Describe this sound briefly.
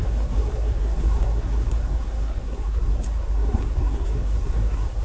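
Beechcraft G36 Bonanza's six-cylinder Continental IO-550 piston engine and propeller idling steadily just after a start, heard from inside the cockpit.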